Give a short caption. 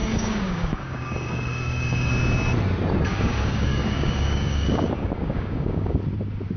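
A Y6 hexacopter's six brushless motors and propellers humming steadily in a low hover.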